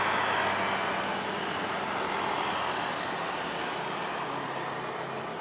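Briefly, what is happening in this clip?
Jet engines of an Airbus A330 airliner taxiing at low power: a steady rushing hiss that swells and fades.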